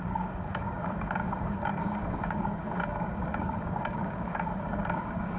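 Steady rumble of a bicycle ride picked up by an action camera, tyre and wind noise, with a light click repeating about twice a second.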